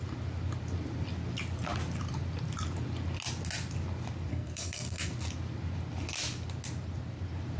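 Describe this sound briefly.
Close-miked eating of snow and Dungeness crab: chewing and mouth smacking, with irregular sharp cracks and crunches of crab shell, over a steady low hum.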